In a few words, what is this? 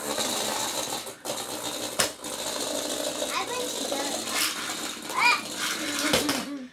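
spinning top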